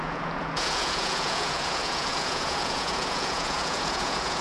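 Steady sizzling of onions and garlic frying in a hot cast iron Dutch oven on a propane camp stove. The sound abruptly turns brighter and hissier about a second in.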